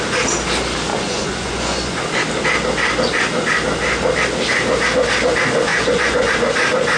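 Rottweiler bitch panting rapidly, about four breaths a second, while her mastitis-swollen mammary gland is massaged and squeezed; a faint steady whine sits under the panting in the second half.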